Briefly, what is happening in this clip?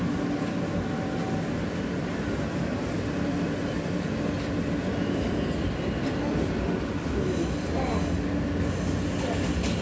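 Inside a New York City Subway J train car pulling away from an elevated station and gathering speed.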